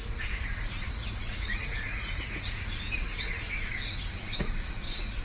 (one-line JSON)
{"title": "景山橋, Zhuolan Township - Birds and Cicadas", "date": "2017-09-19 06:20:00", "description": "Birds and Cicadas, Near the reservoir, A variety of bird sounds, Binaural recordings, Sony PCM D100+ Soundman OKM II", "latitude": "24.34", "longitude": "120.83", "altitude": "311", "timezone": "Asia/Taipei"}